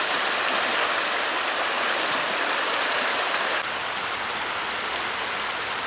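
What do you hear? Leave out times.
Shallow rocky river running over riffles and rapids.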